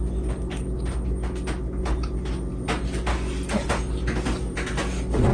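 A steady low hum under scattered light clicks and taps, with one short, louder low bump near the end.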